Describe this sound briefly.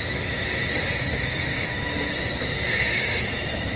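Freight train rolling past on steel wheels, its autorack cars nearest.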